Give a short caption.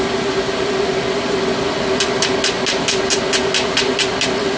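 A hammerstone working the edge of a stone biface.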